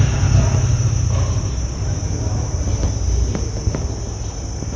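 Steady high-pitched chirring of crickets, with a low hum underneath and a few faint ticks around the middle.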